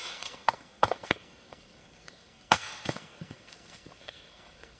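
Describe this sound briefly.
Cedar being split for kindling on a chopping stump.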